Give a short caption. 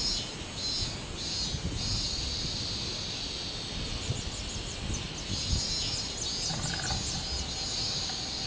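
Minmin-zemi (robust cicadas, Hyalessa maculaticollis) singing.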